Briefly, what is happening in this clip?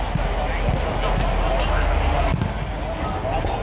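Footballs being kicked and passed in a warm-up: irregular sharp thuds of boots striking balls, several overlapping from different players, with voices in the background.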